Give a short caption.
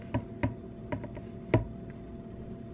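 Scraping banana bread batter from a mixing bowl into a metal loaf pan and spreading it, with scattered knocks and clicks of the utensils against the bowl and pan.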